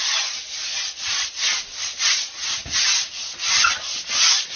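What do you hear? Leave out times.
A broom sweeping a tiled floor: a steady run of quick, repeated scratchy bristle strokes.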